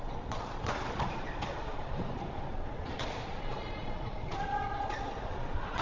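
Badminton rally: a racket sharply striking the shuttlecock every second or so, with short squeaks of shoes on the court floor in the middle.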